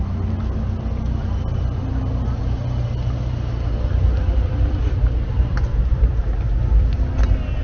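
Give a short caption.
Outdoor city street ambience.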